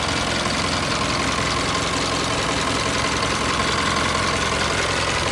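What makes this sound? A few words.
truck engine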